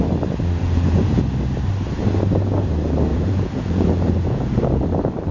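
Strong wind buffeting the microphone in low, rumbling gusts, over the wash of sea waves on the shore.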